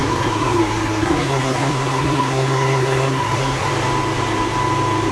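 Twin Honda 225 four-stroke V6 outboard motors running steadily at cruising speed, a loud even drone over the rush of the boat's wake.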